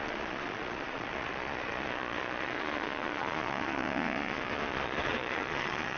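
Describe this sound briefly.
Cars driving past on a road, their tyre and engine noise swelling as each one nears.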